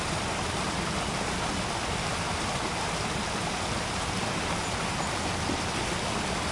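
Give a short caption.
A steady rushing noise that holds even throughout, with no distinct sounds standing out from it.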